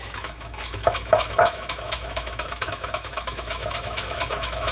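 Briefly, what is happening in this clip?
Wire whisk stirring a thick yogurt marinade in a glass bowl, its metal wires clicking rapidly against the glass.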